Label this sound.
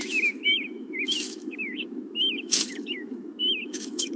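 songbird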